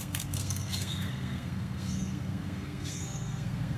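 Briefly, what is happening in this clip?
Paintbrush stirring and dabbing acrylic paint.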